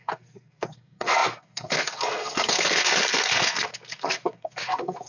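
Cardboard trading-card box being handled and opened: rubbing and scraping of cardboard and wrapping. A dense run of crackly rustling falls about one and a half to three and a half seconds in, with scattered light clicks and scrapes before and after it.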